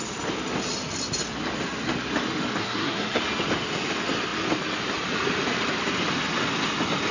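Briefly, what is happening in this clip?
Heritage passenger coaches rolling past close by on curved track, steel wheels rumbling and clacking on the rails.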